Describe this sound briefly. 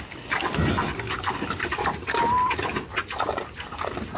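Pig eating cassava peels off the ground: faint, irregular crunching and chewing clicks.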